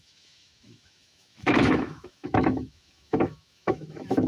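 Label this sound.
hammering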